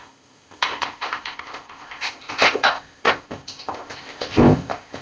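Motorcycle handlebar being shifted and knocked about in its clamps: a run of metal clicks and clunks, with one heavy thump about four seconds in, as the bar fails to locate properly.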